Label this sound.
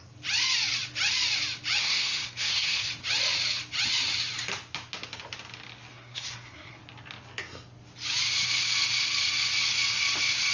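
toy robot motor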